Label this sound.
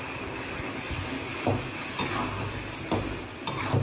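wok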